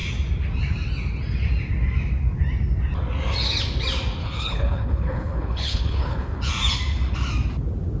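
Wild birds calling among park trees: several bouts of short, high calls and chirps, over a steady low rumble.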